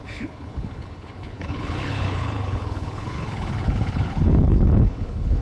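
A motorbike's engine runs as it rides along, with wind rumbling on the microphone that builds and is loudest about four and a half seconds in.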